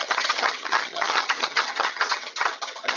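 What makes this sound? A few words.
applause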